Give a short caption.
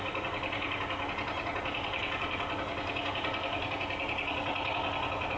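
Field recording of a small passenger ferry's engine chugging, gradually getting louder as the boat moves closer, heard played back over a loudspeaker in a room.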